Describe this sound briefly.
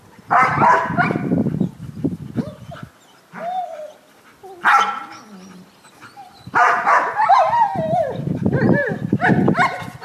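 Dog barking in play.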